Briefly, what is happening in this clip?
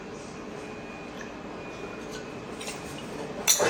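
Stainless-steel bar jigger and shaker tin clinking as a measure of aperitivo is poured and tipped in.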